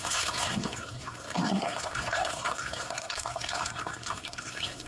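Salt water poured into an aquarium, splashing and trickling with scattered sharp drips as the tank is topped up to full.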